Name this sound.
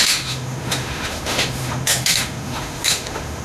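chair frame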